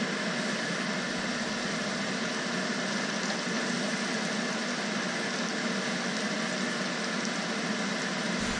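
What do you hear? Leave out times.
Eggs and scallops frying in a wok, a steady hiss under a constant hum.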